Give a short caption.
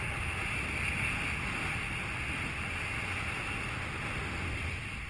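Steady rush of wind over a head-mounted camera's microphone during a fast speed-riding descent, swelling and easing a little.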